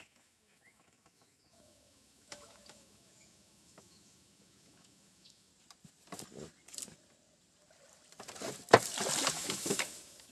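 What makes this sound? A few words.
water splashing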